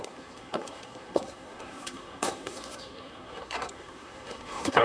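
A person's footsteps on a paved driveway, about a step every half second at first and then further apart, with a louder knock near the end.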